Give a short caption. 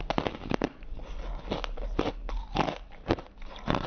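Close crunching and chewing of hard, brittle frozen food: dense crisp cracks as pieces of icy pink discs are bitten off and ground between the teeth.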